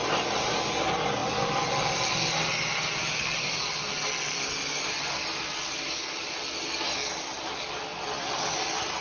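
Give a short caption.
Electric sheep-shearing handpiece running steadily while it clips the fleece off a sheep: a continuous motor hum with a hiss over it.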